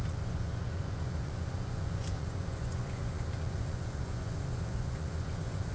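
A steady low motor rumble, with a few faint clicks near the start and around the middle.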